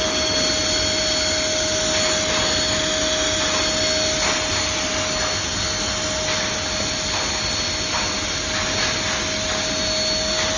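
Vacuum cleaner running steadily with a constant whine, its hose sucking the air out of an aluminium foil barrier bag to vacuum-pack a machine for shipping, with faint crackles of the foil as it draws in.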